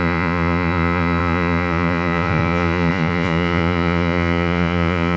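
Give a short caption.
OO gauge model diesel locomotive running slowly along the track with a passenger coach, giving a steady mechanical running sound with several held tones.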